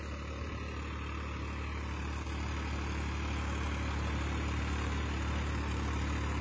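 Farmtrac 60 tractor's three-cylinder diesel engine running steadily under load in third gear while working the soil with the implement lowered, not bogging down. It grows steadily louder as the tractor comes closer.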